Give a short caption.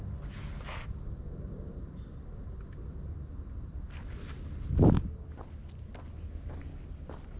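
Footsteps on a paved path at a steady walking pace, over a low, steady rumble.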